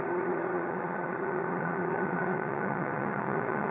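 Boeing 757 jet engines running at taxi power, heard inside the passenger cabin as a steady rushing hum. A steady whine in it shifts slightly higher about three seconds in.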